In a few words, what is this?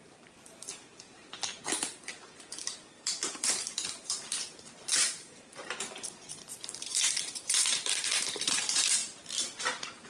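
plastic wrapper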